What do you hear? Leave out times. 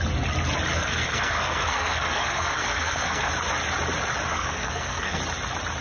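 Whole mojarra deep-frying in a commercial fryer's hot oil.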